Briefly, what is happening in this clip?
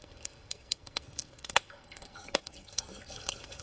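Camp cooking: metal cookware and utensils clinking and knocking now and then.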